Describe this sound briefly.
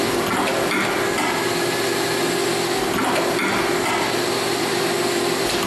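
Rotary cup-lidding machine running: a steady hum under repeated clacks and knocks as the turntable indexes and the pneumatic heads press lids onto the cups.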